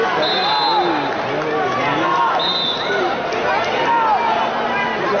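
Many voices shouting and calling over one another in a large hall: the crowd and coaches during a wrestling bout. Three brief high squeaks cut through the shouting.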